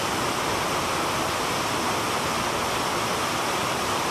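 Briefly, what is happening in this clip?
Waterfall pouring over a rock ledge into a plunge pool: a steady, unbroken rush of falling water.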